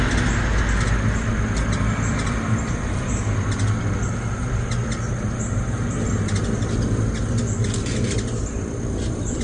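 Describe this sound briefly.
Hummingbirds at a feeder.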